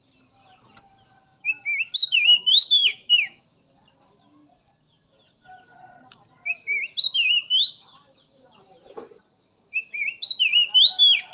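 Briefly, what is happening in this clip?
Oriental magpie-robin (kacer) singing.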